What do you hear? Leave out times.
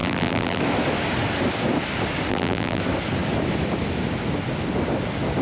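Surf washing up the beach with wind buffeting the microphone, a steady rushing noise.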